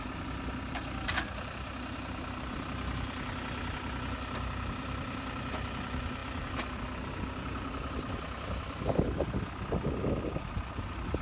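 Tractor engine running steadily as the tractor pulls a sensor-guided inter-row hoe. A few irregular knocks come about three-quarters of the way through.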